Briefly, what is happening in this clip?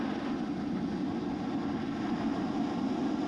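Hot-air balloon propane burner firing overhead: a loud, steady roar that doesn't let up.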